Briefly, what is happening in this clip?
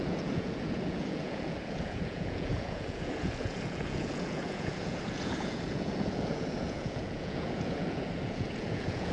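Small waves washing up onto a sandy shore, a steady rushing noise with wind buffeting the microphone.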